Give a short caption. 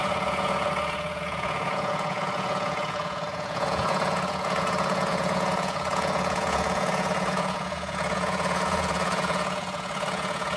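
Bench scroll saw running and cutting a thin wooden plate into wheel-rim rings, a steady machine noise with a hum.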